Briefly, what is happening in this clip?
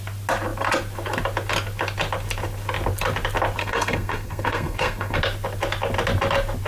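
Scattered small clicks, taps and rattles of a screwdriver, screws and plastic and metal parts being handled inside an opened iMac while an SSD and its bracket are secured.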